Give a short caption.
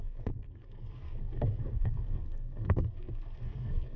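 Kayak paddling.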